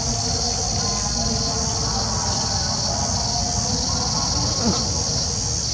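Insects calling in a steady, high-pitched chorus without a break, over a low rumble.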